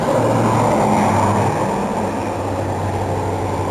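A car passing by on the road: its tyre and engine noise swells about a second in, then slowly fades away.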